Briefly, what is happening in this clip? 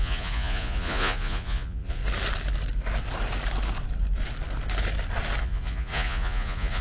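Paper packaging being unwrapped and handled.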